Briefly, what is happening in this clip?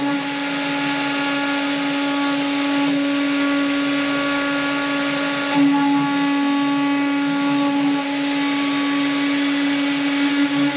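Spindle of a homemade CNC router running with a steady whine while its bit carves a 3D relief into pine.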